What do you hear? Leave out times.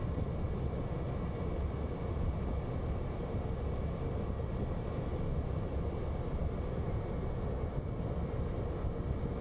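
Cabin noise of a Cessna 208 Caravan's single turboprop engine as the plane rolls along the runway: a loud, steady drone with a faint high whine running through it.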